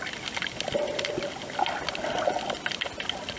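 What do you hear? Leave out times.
Underwater sound picked up through an action camera's waterproof housing: muffled water gurgling and sloshing, stronger in a few spells, with many scattered sharp clicks.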